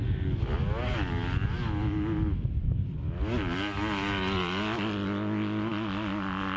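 Honda CRF250R single-cylinder four-stroke motocross engine revving up and down under hard riding, its pitch rising and falling with throttle and gear changes. Near three seconds in, the throttle briefly shuts off, then the engine snaps back up in pitch.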